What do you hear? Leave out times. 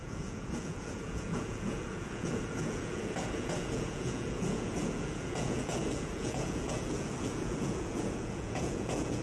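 An electric commuter train (KRL Commuter Line EMU) pulls in alongside the platform.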